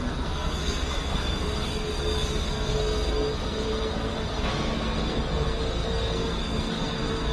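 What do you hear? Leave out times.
Steady, unchanging mechanical rumble with a held hum.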